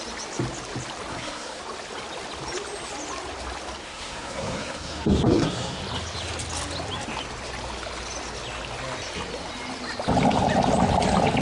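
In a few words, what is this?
pouring liquid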